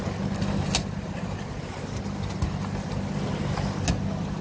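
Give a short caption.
Boat engine running steadily under way, a constant low hum, with water rushing along the hull and sharp knocks now and then.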